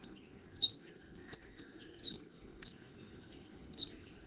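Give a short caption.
Hawfinch calling.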